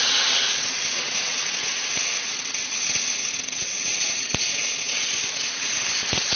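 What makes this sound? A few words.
arc welder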